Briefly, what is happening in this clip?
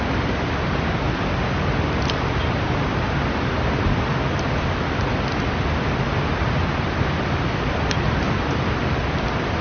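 Steady rush of a river, with a few sharp pops from a burning wood campfire scattered through it.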